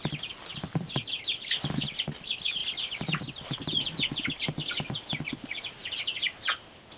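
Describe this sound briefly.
A flock of young layer chickens peeping in many rapid, high-pitched chirps.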